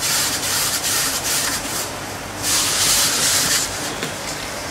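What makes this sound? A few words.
clay centering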